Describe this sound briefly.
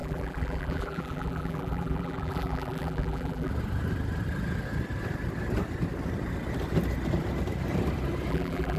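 A motor vehicle's engine running steadily as it drives along, heard from on board, with a faint whine that drifts up and down in pitch.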